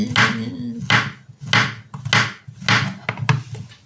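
Kitchen knife slicing a peeled banana on a cutting board: about seven sharp taps of the blade hitting the board, roughly one every half second, stopping near the end.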